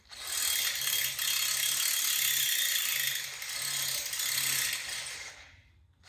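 Cordless drill running under load, drilling into a part for about five seconds, then a second short burst near the end.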